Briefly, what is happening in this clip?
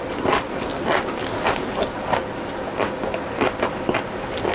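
Close-miked mouth sounds of a person biting and chewing crispy fried food: a steady run of crunchy, wet chewing clicks.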